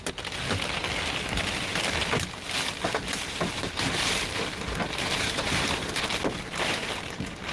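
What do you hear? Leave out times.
Heavy rain and hail pelting a car's roof and windows, heard from inside the car: a constant dense hiss of rain broken by many sharp, scattered hits.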